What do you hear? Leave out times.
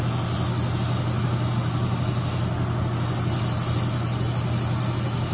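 Airbrush hissing as it sprays white base-coat paint, in long passes broken by several brief pauses, over the steady hum of the spray booth's exhaust fan.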